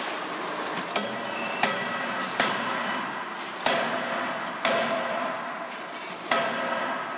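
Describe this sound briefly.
A 31.5 kJ CNC die-forging hammer striking a hot connecting-rod blank in the die.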